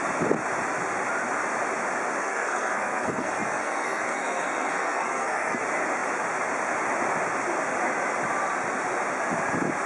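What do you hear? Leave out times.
Steady rushing noise with no change in level, broken by a few faint clicks.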